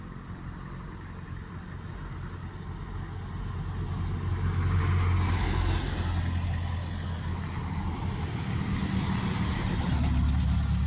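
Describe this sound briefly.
Fuel tanker truck's engine idling with a steady low hum, while cars and motorcycles pass close by on the road, swelling and fading several times.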